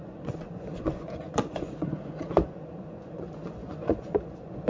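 Handling noises: a few short, irregular knocks and clicks as an object is picked up and turned over by hand, over a steady low hum.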